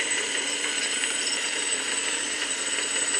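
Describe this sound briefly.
Steady electric whine and gear noise of radio-controlled scale construction machines at work, including a hydraulic excavator's pump.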